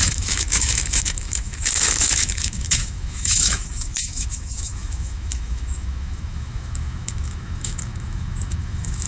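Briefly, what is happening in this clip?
Dry wood shavings and kindling rustling and crinkling as a mittened hand arranges them over a small fire.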